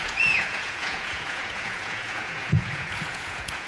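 Audience applauding, fairly faint and steady, with a brief whistle from the crowd early on and a single low thump about two-thirds of the way through.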